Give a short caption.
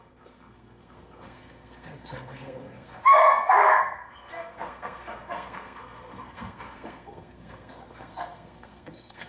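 A puppy giving a couple of short barks.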